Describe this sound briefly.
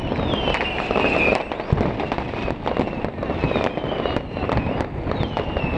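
Fireworks going off in a continuous barrage of bangs and crackles.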